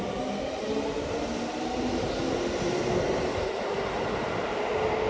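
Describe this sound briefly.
Seibu 6000 series train's Hitachi GTO-VVVF inverter whining in rising pitch as the train accelerates, heard from inside the car.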